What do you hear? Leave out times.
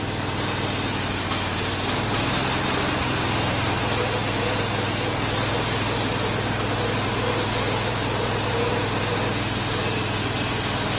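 Small gasoline engine on a homemade bandsaw mill running steadily at high speed, driving the band blade.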